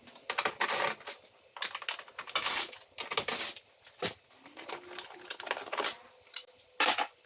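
Plastic ECU box cover in the engine bay being unclipped and lifted off: a string of irregular sharp clicks, snaps and short scraping rattles of plastic on plastic.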